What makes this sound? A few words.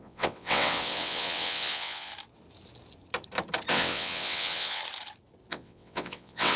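cordless ratchet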